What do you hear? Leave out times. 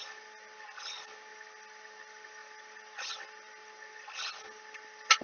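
Industrial sewing machine stitching a seam in short runs.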